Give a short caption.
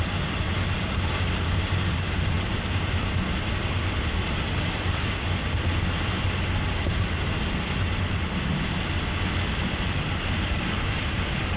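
Boat engine running steadily at low speed with a constant low hum, over the hiss of water washing along the hull and light wind on the microphone.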